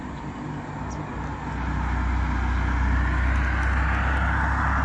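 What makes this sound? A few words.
road traffic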